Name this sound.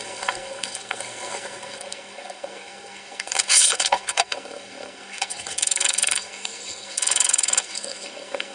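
sand scraping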